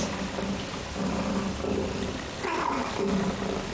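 A pet's low, rumbling vocal sound that comes and goes in short stretches, with a short falling cry about three seconds in.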